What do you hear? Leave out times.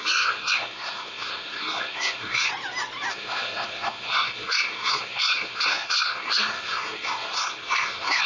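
A litter of two-week-old White Shepherd puppies whimpering and yipping together, with many short cries rising and falling in pitch and overlapping.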